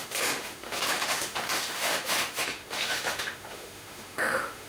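Gift wrapping rustling and crinkling as a present is unwrapped by hand: a quick run of irregular rustles that dies down, with one last short rustle near the end.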